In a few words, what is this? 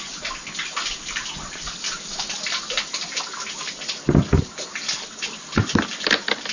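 running water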